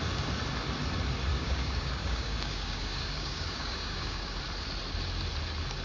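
Road noise heard from inside a moving car: a steady low rumble of engine and tyres under an even hiss, slowly easing off.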